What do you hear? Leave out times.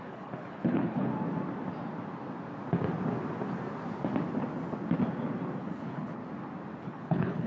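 Aerial fireworks shells bursting.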